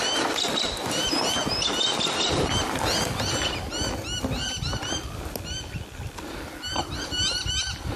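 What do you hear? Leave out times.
Birds calling in a rapid run of short, arched chirping notes, in several bouts.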